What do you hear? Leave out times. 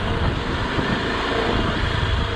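Single-cylinder adventure motorcycle running steadily while being ridden, its low engine rumble mixed with riding noise on the mic.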